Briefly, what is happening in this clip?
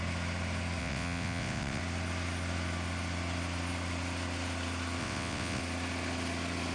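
Case IH Quadtrac tracked tractor's diesel engine running steadily under load while pulling a tillage implement, a constant deep drone with little change in pitch.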